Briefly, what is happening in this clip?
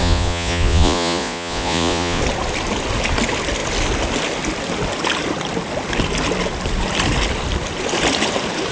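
Wind gusting on the microphone and water lapping at a small fishing boat.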